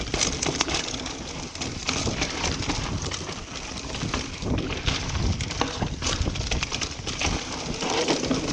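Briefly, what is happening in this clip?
Mountain bike descending a dirt trail at speed: wind buffeting the action camera's microphone, tyres running over dirt, and the bike rattling with frequent short knocks over bumps.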